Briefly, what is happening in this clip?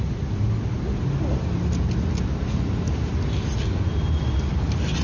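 Hyundai i10 Nios engine idling steadily with the bonnet open, with light clicks and scrapes as the oil dipstick is handled and pushed back into its tube.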